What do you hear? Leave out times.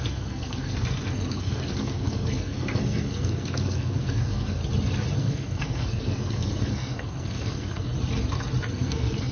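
Kitchen tap running steadily into a stainless steel sink, the water splashing over a squid being rinsed and rubbed by hand.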